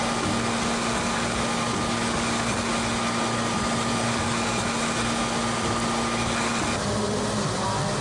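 Afinia 3D printer running while it prints: a steady mechanical hum of its fans and motors with a held whine. The sound shifts about six and a half seconds in.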